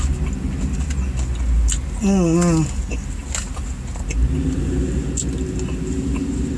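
Eating sounds: a fork clicking against a plastic salad bowl now and then, with a short wavering hummed 'mmm' about two seconds in, over a low steady rumble in the car cabin.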